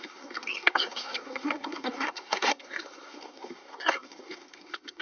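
Duvet and bedding rustling as a white duvet is shaken out and spread over a mattress, with many quick scuffs and taps of hands and feet on the bed.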